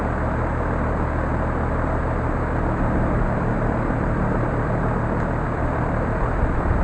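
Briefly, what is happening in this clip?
2010 Tempstar 3-ton heat pump outdoor unit running.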